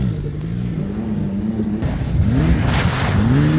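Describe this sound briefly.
Off-road race cars' engines revving hard, the pitch rising and falling over and over as they drive through loose sand and over jumps.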